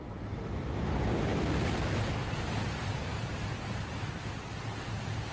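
H5 series Shinkansen coupled with an E6 series Komachi passing through the station at high speed without stopping: a loud rushing noise of air and wheels on rail that swells within the first two seconds and holds as the cars stream by.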